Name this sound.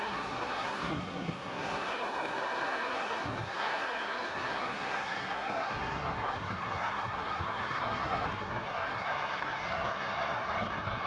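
freight train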